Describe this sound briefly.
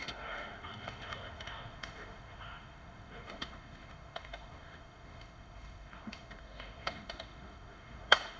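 Outdoor softball field sounds: faint distant voices and scattered sharp knocks.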